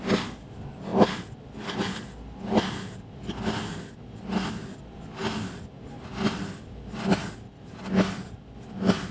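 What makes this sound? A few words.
kinetic sand cutting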